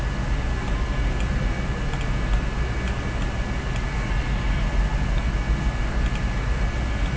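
A few faint, irregular computer mouse clicks over a steady background hum and hiss, with a thin steady high whine.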